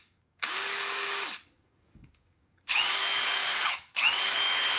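Two Bosch 18 V brushless cordless drill-drivers, a GSR 18V-110C and a GSR 18V-150C, spun with no load at full speed in second gear, one after the other with two trigger pulls each. The first pair of bursts is a steady motor hum. The second pair is louder and carries a high whistle, which the owner puts down to that drill's different ventilation slots and faster cooling air. Each burst winds down with a falling pitch.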